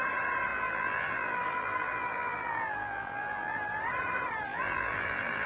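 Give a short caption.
A sustained, wavering high tone with overtones that slides slowly up and down in pitch.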